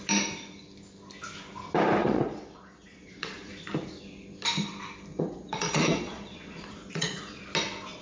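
Metal spoon clinking and scraping against a glass bowl while mixing noodles, a dozen or so irregular clinks, the loudest about one and a half seconds in.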